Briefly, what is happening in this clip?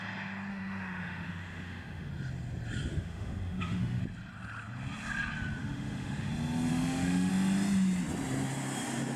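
BMW E30 3 Series rally car coming up and passing close at speed.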